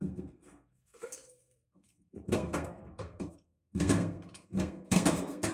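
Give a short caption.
Hands working on the gas valve assembly inside a GE gas dryer's sheet-metal cabinet: irregular clatter, knocks and clicks of metal parts and wire connectors being handled.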